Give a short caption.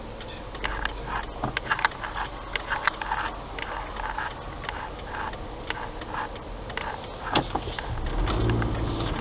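Car engine and road noise heard from inside the cabin as the car slows to a stop. A turn signal ticks evenly while it waits to turn right.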